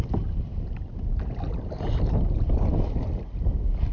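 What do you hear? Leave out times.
Kayak paddle strokes splashing and dipping into the water in a series of strokes, under a steady rumble of wind on the microphone.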